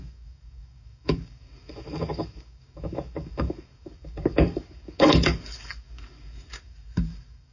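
Light knocks and clicks with a short scratching, from a pointed hand tool being pressed into the edge of a wooden box and tools being handled on the bench. The loudest cluster of clicks comes about five seconds in.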